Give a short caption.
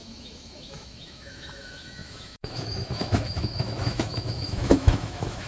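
Outdoor ambience with a high chirping in quick repeated trains, broken by scattered light knocks and a few louder rustling, handling sounds.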